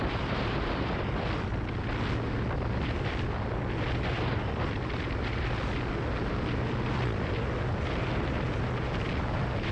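Steady wind rush on the microphone over the drone of a Honda Vario 125 scooter cruising at speed on the open highway.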